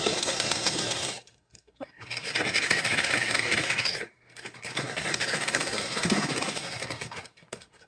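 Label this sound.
sewing machine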